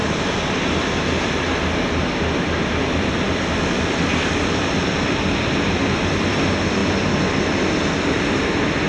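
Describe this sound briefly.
Boeing 787-8 airliner under pushback by a towbar tug: a steady rushing noise of aircraft and ground machinery that slowly grows louder.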